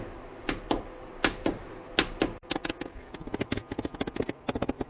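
Soft-faced mallet tapping a new timing gear onto the crankshaft of a Chevy small-block 350 V8, driving it on lightly and evenly until it seats. Sharp taps come about two a second, then after about two and a half seconds they turn into quicker, lighter taps.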